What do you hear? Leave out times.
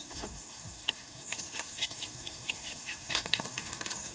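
Dry clicks and taps of bamboo being handled and worked.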